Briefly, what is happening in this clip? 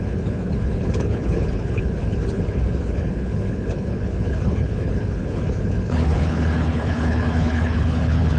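Steady engine and tyre drone heard from inside an off-road vehicle driving on an unpaved gravel road.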